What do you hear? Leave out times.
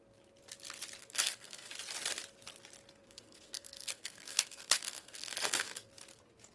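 Plastic wrapping crinkling and tearing in irregular bursts as trading card boxes and packs are opened by hand.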